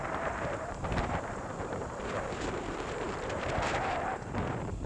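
Wind buffeting the microphone, with the whine of a DJI Mini 2 drone's propellers underneath, dipping and rising in pitch twice as the drone manoeuvres.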